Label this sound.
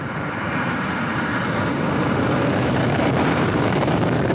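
jet engine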